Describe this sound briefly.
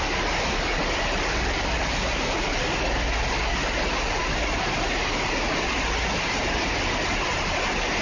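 Heavy downpour: a loud, steady rush of rain falling on pavement and trees.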